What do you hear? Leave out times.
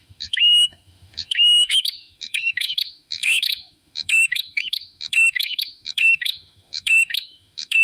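Male ashy tailorbird (prenjak kepala merah) giving its fighting call.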